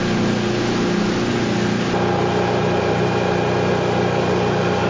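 Motorboat engine running steadily under way, with the constant hiss of water and wind. About two seconds in the sound changes to the engine heard at the stern, over the churning wake.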